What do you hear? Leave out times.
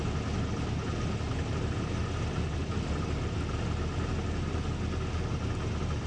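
Motorglider's engine and propeller droning steadily, heard inside the cockpit during the descent in the landing pattern with the landing gear down.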